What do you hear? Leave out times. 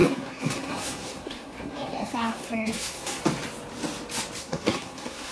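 A young child making short wordless vocal sounds while cardboard pieces are shifted and knocked against a cardboard box, with several sharp clicks among the handling.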